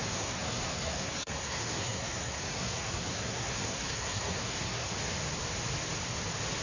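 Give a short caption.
Floodwater from a river in spate rushing over rocky rapids: a loud, steady whitewater rush.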